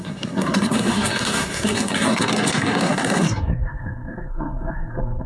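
Hard plastic wheels of a Little Tikes Cozy Coupe ride-on toy car rattling and clattering as it is pushed across wooden deck boards. About three and a half seconds in, the sound turns duller.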